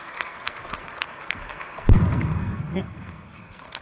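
Audience applause that thins out and fades over about three seconds, with a single loud thump about two seconds in.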